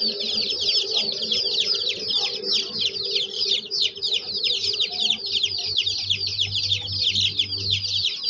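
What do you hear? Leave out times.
A flock of young chickens peeping without a break, many rapid high-pitched chirps overlapping.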